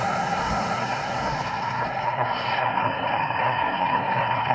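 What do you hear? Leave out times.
Model BNSF diesel locomotive rolling slowly along the layout track: a steady, even mechanical hum and whir from the running model.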